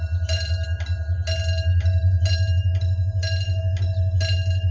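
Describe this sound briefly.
Level crossing warning bell ringing in regular, evenly spaced strokes, over the low running of a diesel locomotive hauling a passenger train.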